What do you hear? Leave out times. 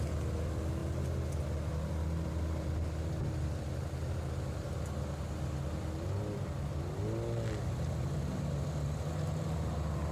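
Ferrari F355 V8 engine idling, blipped a few times in quick pairs.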